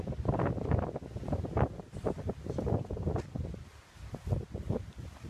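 Wind buffeting the camera's microphone in irregular gusts, a loud uneven rumble that comes and goes.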